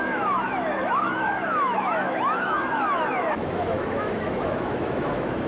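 Several police car sirens wailing together, each rising and falling about once a second. They cut off abruptly a little over halfway through, leaving an even, noisy background.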